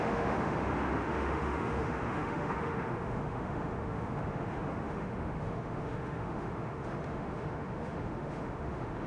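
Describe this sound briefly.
Motor traffic passing on a snow-covered street.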